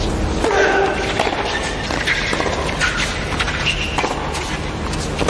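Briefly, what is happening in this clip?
Tennis ball being struck by rackets and bouncing during a doubles point: a series of sharp pops.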